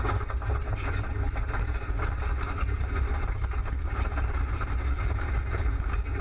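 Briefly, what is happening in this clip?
Off-road 4x4's engine running as it drives over a rough dirt track, a steady low rumble, with rattling from the bumper-mounted camera as the vehicle bounces.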